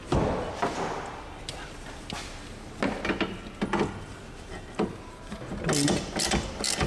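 Irregular knocks, clicks and rubbing from hand tools and parts being handled in a Ford Focus ST's engine bay, with a quicker run of knocks near the end.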